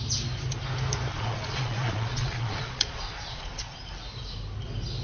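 A baby monkey sucking at a plastic milk bottle, with a few sharp irregular clicks and smacks, the loudest about three seconds in, over a steady low hum.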